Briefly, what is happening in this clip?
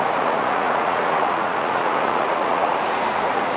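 Steady, even rushing noise with a faint low hum underneath and no distinct events.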